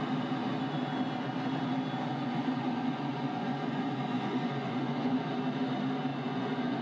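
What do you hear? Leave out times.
Steady drone of a light aircraft's engine and airflow heard from inside the cockpit, unchanging throughout.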